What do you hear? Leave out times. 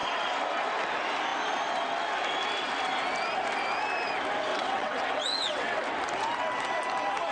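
Ballpark crowd noise: a steady din of many voices with cheering and applause for a home run.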